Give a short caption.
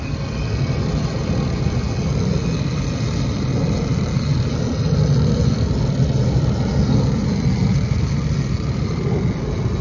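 Rooftop gas heating unit running.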